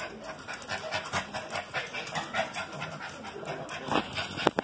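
Small dogs panting, with their claws ticking irregularly on a tile floor as they move about; a few sharper ticks near the end.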